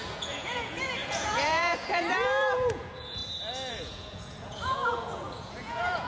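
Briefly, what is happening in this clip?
A basketball dribbled and bouncing on a hardwood gym floor during play.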